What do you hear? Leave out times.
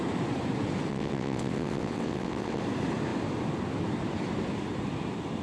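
Ocean surf breaking over rocks and washing up the sand: a steady rush that swells and eases with the waves.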